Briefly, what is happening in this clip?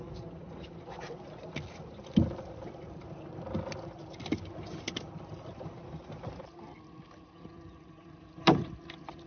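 Small boat's motor running steadily at low speed, with three sharp knocks on the boat.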